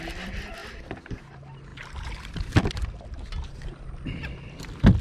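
Irregular knocks and clicks of a just-landed largemouth bass being handled aboard a bass boat, with a sharper knock about two and a half seconds in and a heavier thump about five seconds in.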